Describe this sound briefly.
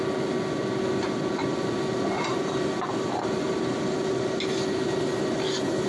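Metal spatula scraping and tapping against a wok as stir-fried prawns are stirred and scooped onto a plate, in scattered strokes over a steady hum.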